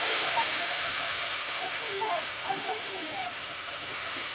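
Chopped onion, tomato and potato sizzling in hot oil in an aluminium pressure cooker while a steel ladle stirs them: a steady frying hiss.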